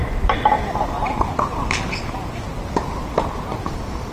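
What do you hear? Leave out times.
Tennis rally.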